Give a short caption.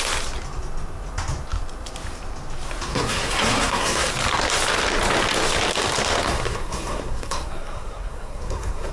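Newspaper pages rustling and crinkling as they are handled.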